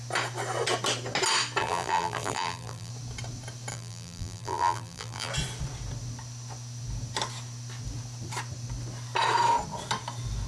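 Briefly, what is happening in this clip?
Metal curtain track sections and fittings being handled and slid together on a wooden bench.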